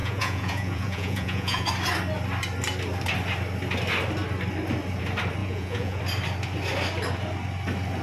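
Utensils, bottles and dishes clinking and knocking on a steel counter, many short irregular clicks over a steady low hum.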